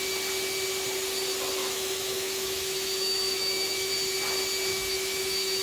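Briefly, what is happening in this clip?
Steady machine hum: one constant mid-pitched tone with a fainter high whine over a hiss, unchanging throughout.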